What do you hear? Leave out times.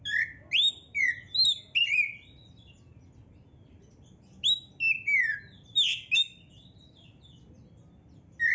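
Oriental magpie-robin (black-breasted kacer) singing: six bursts of rapid, loud whistled notes that slide up and down.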